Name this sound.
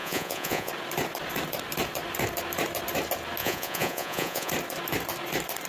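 pin nailer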